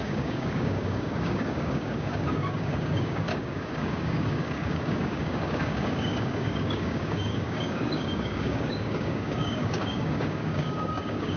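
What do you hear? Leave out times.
Miniature diesel train rolling along its track, a steady rumble with faint high squeaks now and then.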